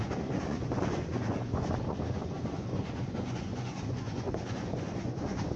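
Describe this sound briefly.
Vintage railway passenger coach running along the track: a steady rumble of wheels on rail, with many short clicks and knocks.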